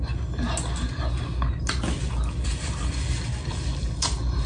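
Close-up mouth sounds of eating a hard-shell taco: chewing with a few sharp crunches of the fried corn shell, the loudest a bite about four seconds in, over a steady low hum.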